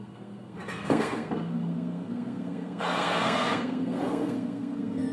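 The hinged front door of a breathalyzer vending machine is swung shut, with a sharp knock about a second in. A steady low hum follows, with a louder burst of rushing noise about three seconds in, and the hum cuts off suddenly near the end.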